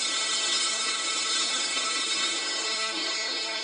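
AC TIG welding arc on aluminum, a steady buzz made of many evenly spaced tones, at the 200 Hz AC frequency the machine is set to.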